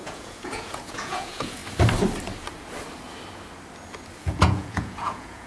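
Zanussi ZWF12170W washing machine's front door being opened and handled: a scatter of light clicks and knocks, with two louder thumps, one about two seconds in and one a little before five seconds.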